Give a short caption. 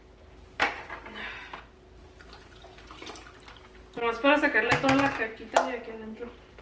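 Water swilling inside a plastic blender jar as it is swirled and tipped over a cheesecloth strainer, with a few knocks of the jar, one sharp.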